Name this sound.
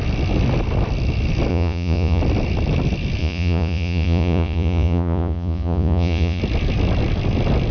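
bicycle freehub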